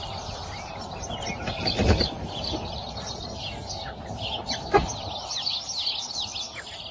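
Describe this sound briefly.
Birds chirping in quick clusters of high calls, with soft, low clucking from foraging chickens in places and a couple of dull bumps.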